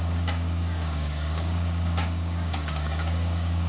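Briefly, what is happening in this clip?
Kubota BX sub-compact tractor's three-cylinder diesel engine running under load as its hydraulics work a stump bucket into a tree stump, the engine note dipping again and again as the load comes on. A few sharp knocks from the bucket against the stump and roots stand out.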